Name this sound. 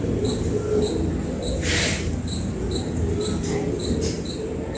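cricket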